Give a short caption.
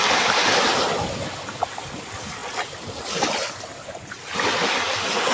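Small waves washing in over shallow sand, a rushing noise that swells and falls back several times.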